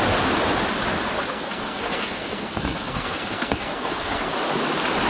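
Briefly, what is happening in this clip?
Sea surf washing and foaming over rounded cobbles at the foot of a rock cliff, with wind buffeting the microphone.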